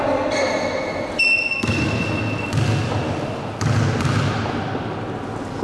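Basketball bouncing and thudding on a gym court, a few separate thumps, with a steady high tone lasting about a second, a second in, and voices shouting near the end.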